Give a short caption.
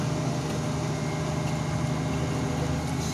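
Hitachi Zaxis 350 tracked excavator's diesel engine running steadily with a low hum.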